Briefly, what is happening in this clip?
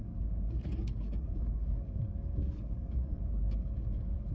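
A vehicle driving along a rough sandy dirt trail, heard from inside the cab: a loud, steady low rumble of engine and tyres, with scattered short clicks and knocks throughout.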